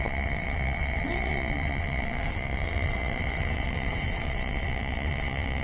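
Steady low rumble and hum inside a train carriage, with a thin, steady high whine above it.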